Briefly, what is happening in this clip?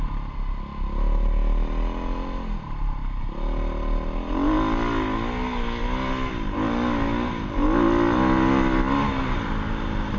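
Dirt bike engine revving while being ridden off-road, its pitch rising and falling again and again as the throttle opens and closes, over a heavy low rumble.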